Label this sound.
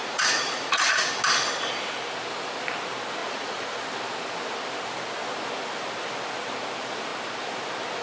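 gym equipment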